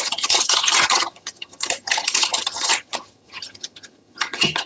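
Plastic wrapper of an Upper Deck Series 1 hockey card pack being torn open and crinkled by hand, in irregular bursts, busiest in the first second or so, again around two to three seconds in and briefly near the end.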